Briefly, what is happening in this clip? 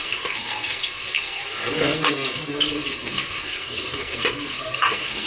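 Oil sizzling in a pan as food fries, with a few sharp clinks of a spoon stirring against the pan.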